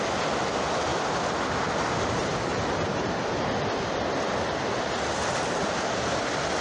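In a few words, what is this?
sea waves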